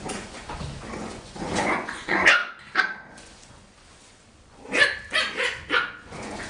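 Six-week-old English bulldog puppies barking at each other in play: a few yaps about one and a half seconds in, then a quick run of four or five sharp barks about four and a half seconds in.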